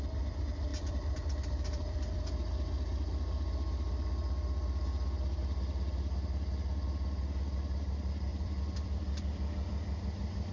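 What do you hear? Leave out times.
GE ES44AC (GEVO) diesel locomotive engines working under load as the train starts moving, a loud deep throb with a fast pulse as the lead unit passes close by. Scattered sharp clicks sound over it.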